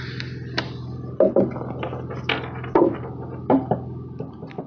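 Marble egg knocking and clacking against a concrete floor as a spotted skunk pushes it about: about eight sharp knocks at irregular intervals, the loudest in the middle, over a low steady hum.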